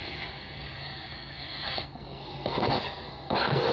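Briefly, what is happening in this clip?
A Rider-Waite tarot deck being shuffled by hand: a run of light card clicks.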